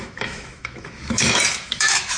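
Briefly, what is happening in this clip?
Bench-mounted hand-lever shear snipping a curve into sheet steel in a series of short, irregular cuts, with metallic clinks and clanks as the plate is turned between bites.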